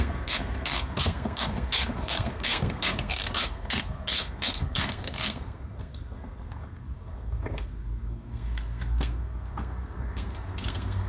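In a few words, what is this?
ratchet screwdriver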